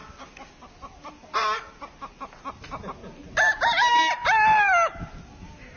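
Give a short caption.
A man imitating a chicken with his voice: two short clucks.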